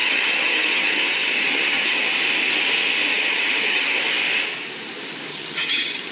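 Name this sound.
gas torch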